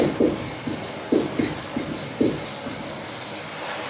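Handwriting: a faint series of short strokes and taps, about six in the first two and a half seconds, then quieter.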